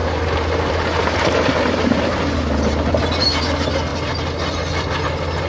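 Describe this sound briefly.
Shantui crawler bulldozer's diesel engine running steadily under load while it pushes rock.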